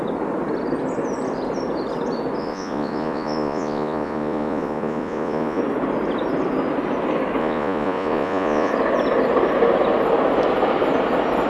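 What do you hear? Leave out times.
Two Great Western Castle-class steam locomotives, 7029 Clun Castle and 5043 Earl of Mount Edgcumbe, double-heading a train as it approaches, its sound growing steadily louder.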